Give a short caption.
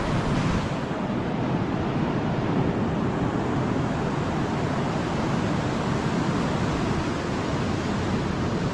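Waterfall rushing in a steady, even roar of falling water.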